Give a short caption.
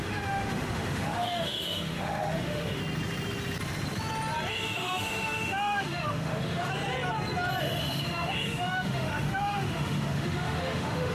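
Busy street sound: several people's voices talking over a steady rumble of road traffic.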